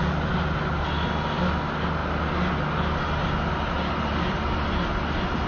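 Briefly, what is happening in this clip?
New Holland T2420 compact tractor's diesel engine running steadily under load, driving a rear rotary mower whose blades grind through a pile of cut berry vines.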